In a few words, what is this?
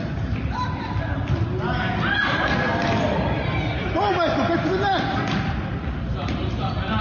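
ball kicks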